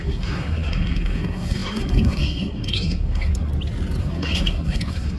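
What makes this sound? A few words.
canary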